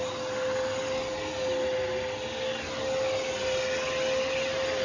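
A carpet vacuum runs with a steady high whine over a rushing hiss that swells and eases slightly as it is pushed over freshly cleaned carpet to raise the pile.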